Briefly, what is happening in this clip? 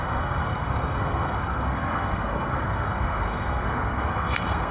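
A golf ball struck with a driving iron.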